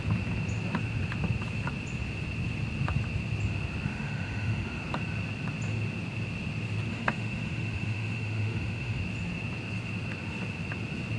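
Steady high-pitched trilling of insects, with a few faint scattered clicks and one sharper click about seven seconds in.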